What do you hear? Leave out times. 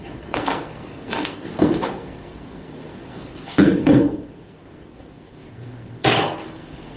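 Soil poured from a plastic container into a clear plastic storage box, with a gritty pouring rustle. Scattered knocks and thumps follow as the plastic containers are handled.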